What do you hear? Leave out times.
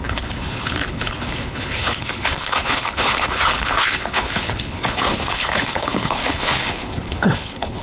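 Padded paper mailer being slit open with a knife blade and pulled apart.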